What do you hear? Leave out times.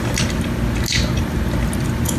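Chewing gum worked close to the microphone.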